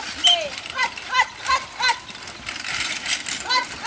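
Short, high-pitched shouted voice calls, a driver's or groom's commands urging a carriage pony on through the obstacle. They come in quick runs, in the first two seconds and again near the end.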